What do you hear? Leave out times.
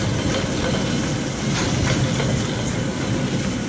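Freight train of container flat wagons rolling past, steel wheels clicking over the rail joints.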